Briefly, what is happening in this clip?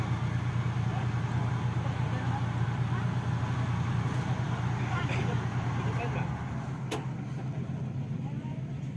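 Offroad buggy's engine running steadily at idle.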